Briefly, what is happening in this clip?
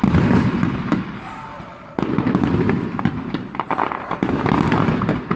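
Fireworks display: a few scattered pops.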